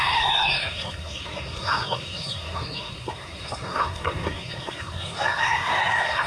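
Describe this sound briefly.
Chickens clucking in a coop.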